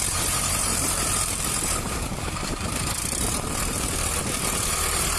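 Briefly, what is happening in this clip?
Mahindra Arjun Ultra-1 555 DI tractor's four-cylinder 3054 cc diesel engine running under load, its revs rising and falling several times as the tractor is driven to get out of deep mud.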